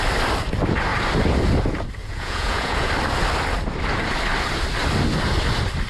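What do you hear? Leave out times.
Wind rushing over an action camera's microphone at skiing speed, mixed with skis scraping over spring snow.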